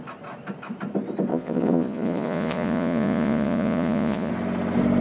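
Boat's generator engine being started: it cranks over with about four even strokes a second for nearly three seconds, then catches and runs steadily.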